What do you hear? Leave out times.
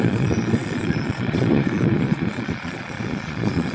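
Tractor engine working hard under load as the tractor pulls a plough through the soil, a steady, rough running sound.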